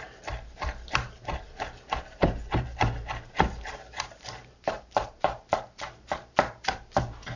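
Chef's knife chopping cooked fish meat on a wooden cutting board, mincing it fine. A steady run of quick strikes, about four a second, stops shortly before the end.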